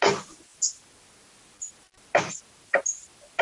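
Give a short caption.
Dry-erase marker writing on a whiteboard.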